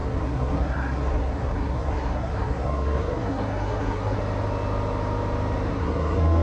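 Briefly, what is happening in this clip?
Log truck's diesel engine running while parked.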